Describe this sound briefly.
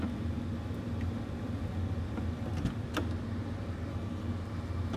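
Toyota MR2 plastic side vent panel being worked off the body by hand: scattered clicks and rattles of the panel and its retaining clips.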